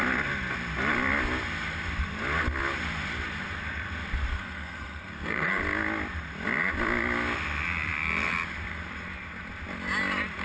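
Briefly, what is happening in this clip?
Honda motocross bike's engine at full race pace, revving up and dropping back over and over as it shifts through the gears. Sharp knocks from the track bumps break in now and then.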